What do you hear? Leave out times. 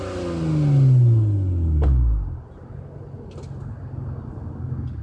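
2006 Acura TL's V6 through a Magnaflow aftermarket exhaust, free-revved in a series of about six throttle blips, each rising sharply and falling slowly back to idle.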